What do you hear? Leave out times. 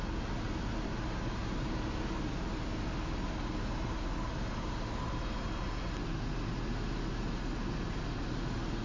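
Airbus H130 single-engine turbine helicopter in flight, heard from inside the cabin: a loud, steady drone of rotor and engine with a few steady whining tones over it.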